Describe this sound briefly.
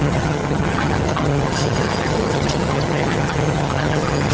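A 225 hp outboard motor running steadily at low speed, a constant low hum under water and wind noise, with scattered short clicks and knocks.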